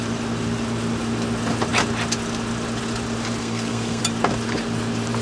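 Car moving slowly, heard from inside the cabin: a steady engine hum with road noise and a few short clicks in the second half.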